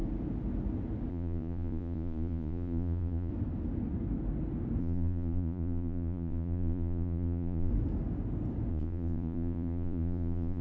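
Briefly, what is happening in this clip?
Steady low rumble of road and engine noise from a vehicle driving through a highway tunnel.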